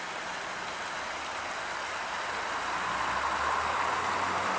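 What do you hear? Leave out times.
Stream water rushing and splashing over a small rocky cascade, running high after a storm.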